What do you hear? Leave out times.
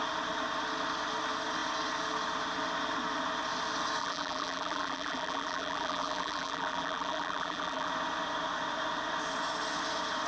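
Belt grinder running steadily: its electric motor and abrasive belt make a constant whir with a steady hum underneath.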